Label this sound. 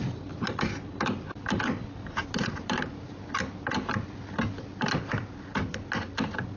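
electric drill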